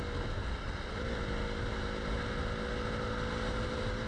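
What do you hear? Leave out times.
KTM 390's single-cylinder engine running steadily at road speed under heavy wind rush on the microphone.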